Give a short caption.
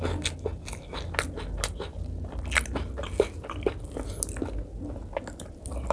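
Close-miked chewing and biting: a person eating rice, braised pork belly and leafy greens by hand, with many quick wet mouth clicks.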